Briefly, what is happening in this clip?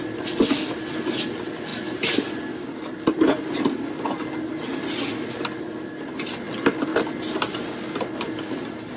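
Slow (masticating) juicer running with a steady motor hum, with irregular sharp cracks and crunches as pieces of carrot, green apple and cucumber are crushed by the auger.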